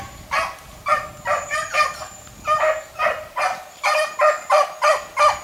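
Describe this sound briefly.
A pack of beagles baying on a running rabbit's track.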